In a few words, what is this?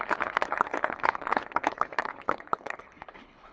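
applause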